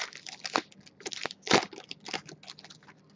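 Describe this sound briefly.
Silver foil trading-card pack wrapper being torn open and crinkled by hand.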